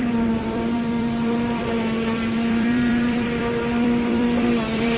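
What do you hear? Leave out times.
EGO battery-powered push mower running, its electric blade motor giving a steady whine as it cuts through tall, weedy grass.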